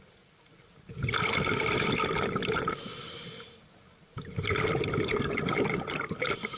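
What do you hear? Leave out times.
Scuba regulator exhaust bubbles from a diver breathing underwater.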